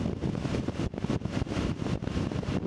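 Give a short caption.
Wind buffeting a motorcycle-mounted camera's microphone at about 60 mph: a loud, gusty rush with heavy low flutter.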